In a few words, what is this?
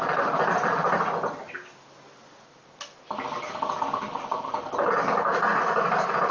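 hookah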